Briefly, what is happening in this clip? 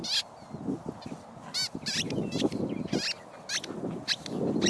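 A rubber dog ball squeaking as a German Shepherd chews it in her mouth: a string of short, high, honk-like squeaks.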